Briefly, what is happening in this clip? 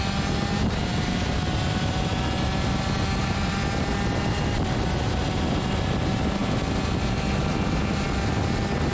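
Superkart's 125cc two-stroke TM gearbox engine running at racing speed. Its pitch climbs steadily and steps down at each gear change, over a constant rush of wind noise.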